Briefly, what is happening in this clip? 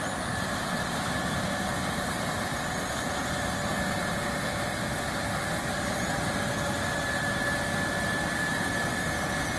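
Case IH 5140 Axial-Flow combine harvester running while cutting rapeseed.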